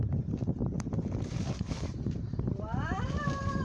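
A toddler's high, drawn-out vocal call near the end, rising in pitch and then held for about a second. Before it come plastic wrapping crinkling and a sharp click, over steady low handling rumble on the microphone.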